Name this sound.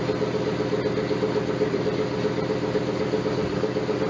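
aircraft engine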